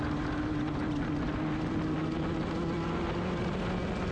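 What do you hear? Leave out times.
Racing kart engine heard on board at race pace, its pitch climbing and dropping again and again as it revs up along the straights and slows for the corners.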